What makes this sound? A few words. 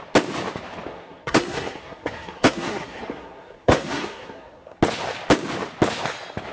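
rifle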